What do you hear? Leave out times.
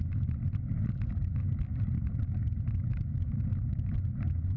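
Ride noise from a bike rolling down a gravel track: a steady low rumble of wind buffeting the camera's microphone and tyres running over loose stones, with frequent small rattles and knocks from the bumps.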